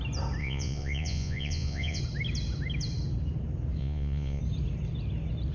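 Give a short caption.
Steady low outdoor background rumble, with two runs of a small songbird's quick repeated clear whistles, each note sliding down in pitch, about eight notes in each run.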